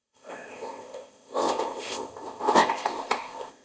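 Bottle gourd grated on a metal grater over a steel plate: three scraping strokes.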